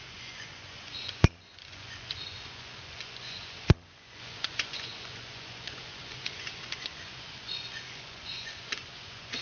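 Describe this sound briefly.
Small metal clicks and clinks of a wrench on the cam sprocket bolts of a Yamaha Badger YFM80 engine, in irregular bursts, with four sharp knocks standing out.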